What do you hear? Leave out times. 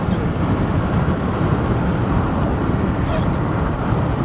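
Steady road and wind noise of a car driving at speed, an even rumble of tyres and engine with wind over the body.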